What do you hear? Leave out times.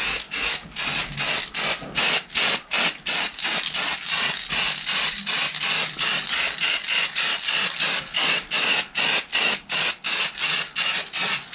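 An aerosol spray-paint can being shaken hard.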